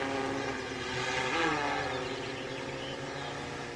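DJI quadcopter's propellers humming faintly overhead as the drone climbs, a steady multi-toned drone with a brief wobble in pitch about a second in.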